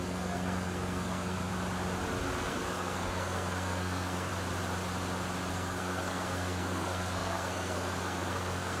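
A machine runs with a steady hum and a rushing, whirring noise. Its humming tones shift slightly about two seconds in.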